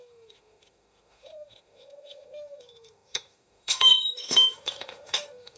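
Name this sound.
metal tools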